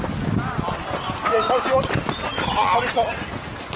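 Footballers' shouts and calls carrying across an open pitch during play, with a few sharp knocks in between.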